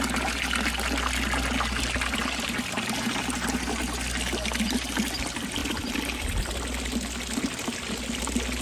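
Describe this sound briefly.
Water pouring steadily from the metal spouts of a stone village fountain into its stone basin.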